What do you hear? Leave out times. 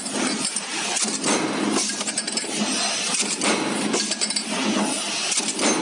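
Stamping press running a progressive die: a continual clatter of metallic clanks and clinks as formed sheet-steel parts drop into a plastic bin.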